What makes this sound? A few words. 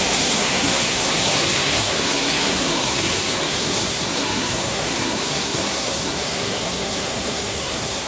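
waterfall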